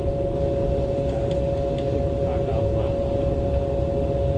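Steady whine of a small electric motor on a bass boat, holding one even pitch, over a low rumble.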